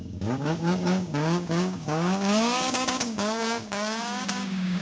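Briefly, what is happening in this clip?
Several rally car engines in turn, one after another, each revving hard with its pitch climbing and dropping sharply through the gear changes.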